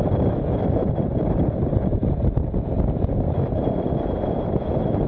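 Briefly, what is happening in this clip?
Steady wind rush over the camera microphone on a moving Kawasaki Versys motorcycle, mixed with the bike's running engine at cruising speed.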